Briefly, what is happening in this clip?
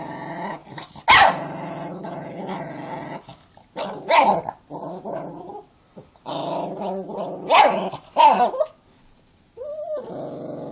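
An angry Chihuahua growling in long, steady rumbles, broken by about a dozen short, sharp barks that come singly or in quick runs of two or three.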